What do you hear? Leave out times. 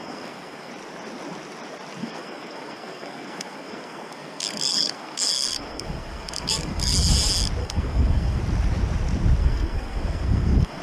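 Fast river running over stones, with short bursts of high clicking and whirring from the fly reel's ratchet as the hooked salmon takes line or is wound in.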